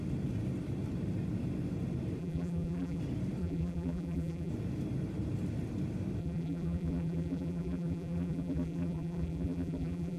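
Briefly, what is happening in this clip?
Jet airliner cabin noise during descent, heard from a window seat beside the engine: a steady low rumble with faint steady high tones above it.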